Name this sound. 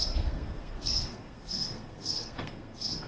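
bird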